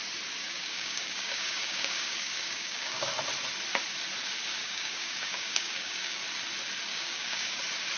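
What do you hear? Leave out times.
Squid, mushrooms and water spinach stir-frying in butter in a frying pan over high heat.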